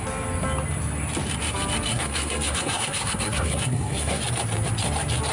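A hand saw cutting through the woody roots at the base of a gamal (Gliricidia) tree in quick back-and-forth strokes, starting about a second in and pausing briefly past the middle.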